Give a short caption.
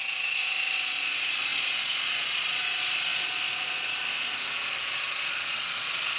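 Brand-new bi-metal hole saw in a cordless drill at high speed, screeching against stainless steel.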